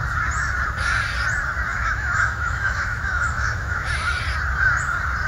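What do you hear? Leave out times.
Outdoor bird chorus: birds chattering steadily.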